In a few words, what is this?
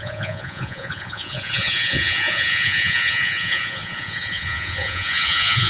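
liquid pouring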